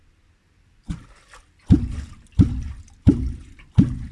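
Catfish clonk (wooden calling stick) being struck into the water surface, used to lure fish up from the bottom. Five low plops about 0.7 s apart, starting about a second in, the first lighter than the rest.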